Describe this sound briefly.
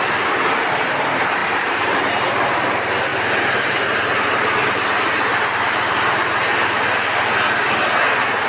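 Corn crusher (disk mill) running steadily while grinding corn, a loud, even machine noise with a faint steady hum underneath.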